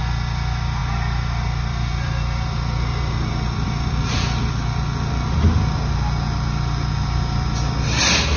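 Shin-Keisei 8800-series electric train standing at a platform with a steady low hum from its equipment. Its doors slide shut with a thump about five and a half seconds in, and a short, sharp burst of air hiss comes a couple of seconds later as the train gets ready to pull away.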